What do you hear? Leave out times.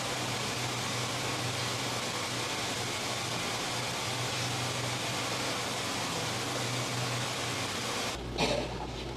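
Steady rushing noise with a low hum underneath.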